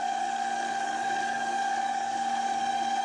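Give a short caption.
CNC turn-mill lathe at work, giving a steady high whistling whine with overtones.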